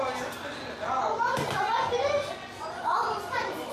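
A child's voice talking and playing, high-pitched and unclear, with a single sharp knock about one and a half seconds in.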